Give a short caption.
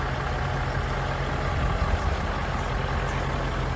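Range Rover 4.4 TDV8 diesel V8 idling steadily.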